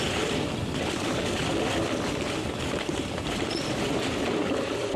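Electric mountain bike rolling along a leaf-covered dirt trail: tyres crunching through dry leaves and dirt, with many small knocks and rattles from the bike over bumps.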